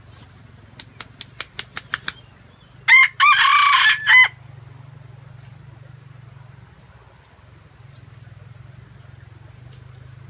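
Red junglefowl rooster beating its wings in a quick run of about seven sharp claps, then crowing once: a short, loud crow broken into several notes, the last one separate.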